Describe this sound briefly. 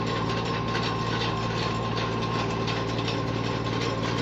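Tractor's diesel engine running steadily to power a mounted earth auger boring into soil.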